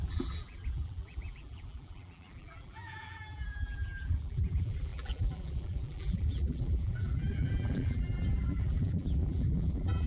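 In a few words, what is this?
pouring water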